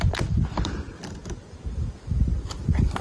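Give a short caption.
Paper leaflet and packaging crinkling and rustling as they are unfolded and handled, in bursts of crackles.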